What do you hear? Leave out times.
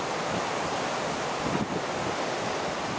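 Rough sea surf breaking and churning in a continuous wash of noise, with wind buffeting the microphone.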